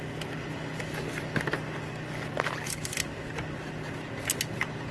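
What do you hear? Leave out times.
Small hand wrench clinking against metal in irregular sharp clicks as it tightens the mounting bolt of a camshaft position sensor, over a steady low hum.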